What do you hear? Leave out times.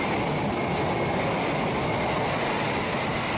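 Electric commuter train running past close by, with steady wheel and rail noise.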